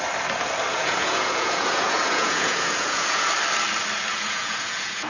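Model diesel railcar running past on layout track. The motor and wheels make a noisy whir with a faint whine that grows louder and then fades as it goes by. The sound breaks off suddenly near the end.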